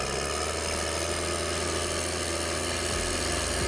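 New Holland T7070 tractor's 6.7-litre NEF six-cylinder diesel, overboosted and running through an open exhaust pipe, holding steady engine speed.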